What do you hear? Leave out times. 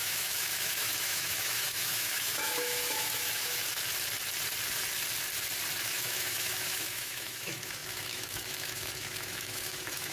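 Beef and chicken satay sizzling on a hot cast-iron sizzler platter.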